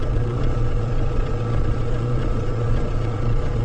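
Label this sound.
milling machine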